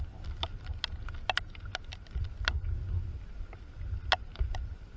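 Footsteps on a wet concrete path: scattered sharp taps and clicks at an uneven pace over a low, uneven rumble on the microphone.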